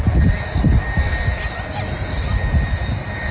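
Outdoor field ambience: an irregular low rumble, typical of wind on the microphone, is heaviest at the start. A steady high whine comes in about half a second in, with faint distant shouts from players over it.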